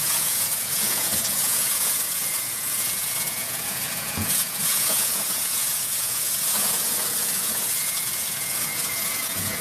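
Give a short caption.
Shark Rotator upright vacuum running on carpet: a steady motor whine under a constant crunch and rattle of small hard debris being sucked up.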